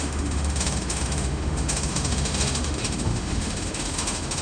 Ruppichteroth, parking site, super market
recorded june 25th, 2008, around 10 p. m.
project: "hasenbrot - a private sound diary"